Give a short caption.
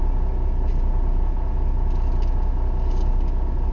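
Volvo VNL 780 semi truck's diesel engine idling steadily, a constant low rumble heard from inside the cab. A few faint crinkles of a plastic food bag come through over it.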